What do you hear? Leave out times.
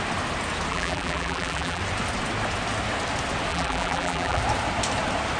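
Steady rain falling, with a few sharper single drops ticking now and then.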